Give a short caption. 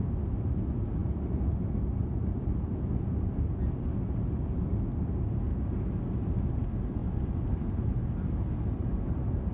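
Cabin noise inside an Airbus A350-900 airliner: the steady low rumble of its Rolls-Royce Trent XWB engines and airframe, holding an even level throughout.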